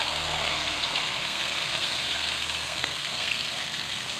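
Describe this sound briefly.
Breaded chicken pieces deep-frying in hot oil in a wok.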